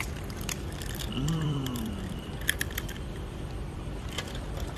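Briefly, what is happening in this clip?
Loose gravel rattling and scraping, with scattered sharp clicks, as plastic toy construction vehicles are pushed into a pile of crushed stone.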